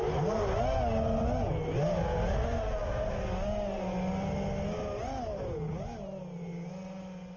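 FPV quadcopter's motors and T-Motor 5143 propellers whining, the pitch rising and falling with the throttle. The sound fades out near the end.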